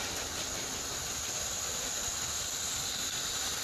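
H0-scale Märklin F7 model diesel locomotive set running along the track: a steady hiss and hum of its motor and wheels on the rails.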